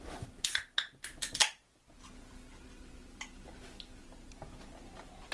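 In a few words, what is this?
kitchen items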